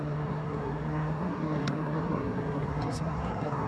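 A single crisp click, about two seconds in, of a wedge striking a golf ball on a short pitch shot, over a steady low hum.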